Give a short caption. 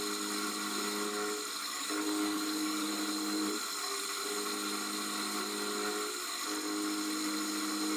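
Benchtop milling machine running.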